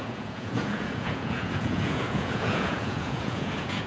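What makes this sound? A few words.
freight train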